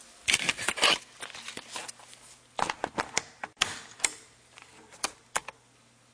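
Camera being handled and fitted onto a tripod: a series of irregular clicks and knocks, some in quick pairs, picked up as handling noise on the camera's own microphone.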